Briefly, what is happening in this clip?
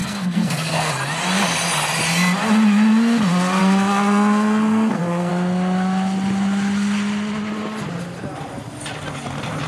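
R5-class rally cars with turbocharged four-cylinder engines driven flat out past the camera one after another. Each engine note climbs and drops back with gear changes, with a brief tyre squeal.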